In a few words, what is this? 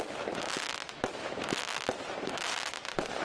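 firework cake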